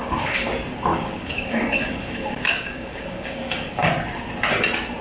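Metal spatula clicking and scraping against a glass plate as it works and lifts fried plantain, in a series of light, irregular taps.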